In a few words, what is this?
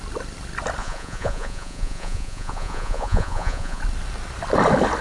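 fish splash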